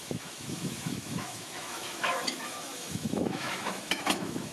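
Hissing from the hose connections between a steam locomotive and a coach as a shunter works the coupling, with two sharp metallic clinks a little after four seconds in.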